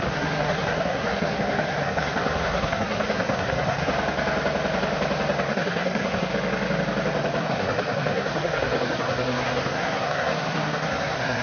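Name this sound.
motorcycle engine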